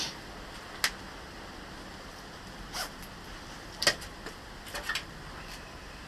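A few sharp, isolated metallic clicks and clinks of hand tools and parts being handled at the front of a car, about a second or two apart, the loudest about four seconds in.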